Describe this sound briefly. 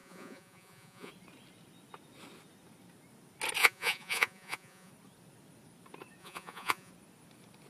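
12-gauge 2 3/4-inch high-brass shells being pressed one by one into a Saiga 12 box magazine: scattered sharp clicks.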